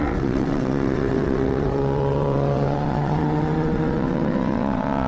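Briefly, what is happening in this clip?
KTM Duke 390's single-cylinder engine accelerating under the rider, its pitch climbing in steps as it shifts up through the gears.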